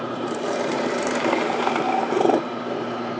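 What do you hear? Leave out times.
Tribest Greenstar Elite twin-gear slow masticating juicer running, a steady low motor hum under irregular crunching and grinding as its gears crush cucumber spears.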